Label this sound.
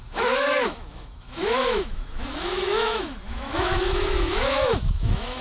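quadcopter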